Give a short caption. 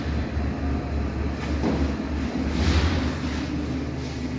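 Low steady rumble of Otis elevator machinery as a car travels in the shaft after a call, with a few faint clicks.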